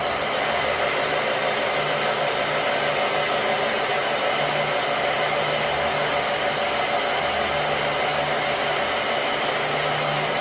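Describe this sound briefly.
Swimming-pool filter pump running steadily: an electric motor whir with water rushing through the pipes and strainer, and a low hum that pulses faintly. The drain valve is being closed gradually so the pump draws its suction through the vacuum hose.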